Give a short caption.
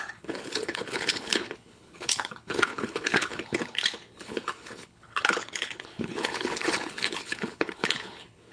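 Hard plastic candy containers and toy figures clattering and knocking against each other, with cardboard boxes and wrappers rustling, as a hand rummages through a box: a dense, irregular run of small knocks, clicks and rustles.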